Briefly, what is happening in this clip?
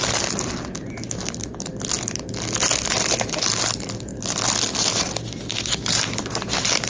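Clear plastic packaging and a paper mailer crinkling and rustling as a parcel is handled and pulled open by hand, in irregular bursts with short pauses.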